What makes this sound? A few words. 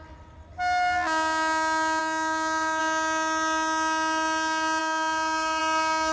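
train horn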